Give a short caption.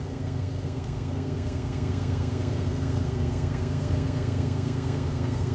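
Steady low machine hum holding a few even tones, slowly getting louder.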